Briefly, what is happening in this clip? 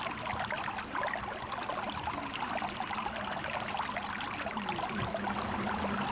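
Shallow river water trickling and splashing.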